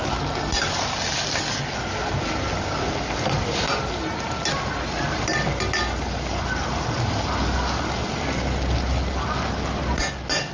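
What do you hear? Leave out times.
Sliced okra frying in a pan with a steady sizzle, while a spoon stirs it, clicking and scraping against the pan at irregular moments.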